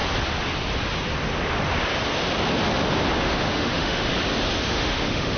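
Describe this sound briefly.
Heavy surf breaking and surging over rocks, a loud, steady wash of white water.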